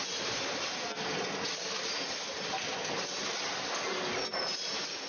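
Vertical form-fill-seal oat packaging machine running: a steady, loud mechanical clatter and hiss, broken by a few sharp knocks.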